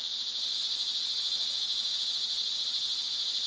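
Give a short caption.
A dense chorus of crickets trilling without a break: a steady, high-pitched buzz.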